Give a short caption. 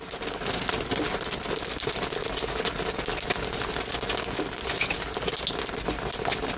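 Spatula folding whipped sponge-cake batter in a bowl: faint, irregular wet clicks and pats.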